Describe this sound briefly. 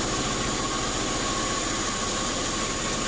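Vertical band sawmill running and cutting lengthwise through an old acacia log.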